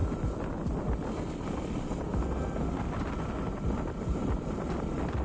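Motorcycle riding along at road speed: steady engine and road noise mixed with wind buffeting the microphone.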